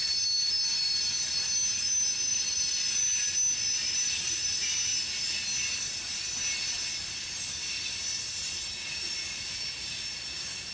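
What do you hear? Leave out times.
Steel wheels of a loaded rock train's freight cars squealing as they round a curve: several high-pitched squeal tones that waver and swell.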